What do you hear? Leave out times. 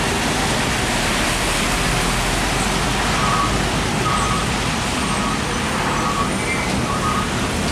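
Heavy trucks and motorcycles passing on a wet road: engines running and tyres hissing on the wet asphalt.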